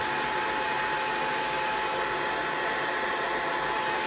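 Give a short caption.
Hand-held hot-air blower running steadily: an even rush of air with a faint steady whine.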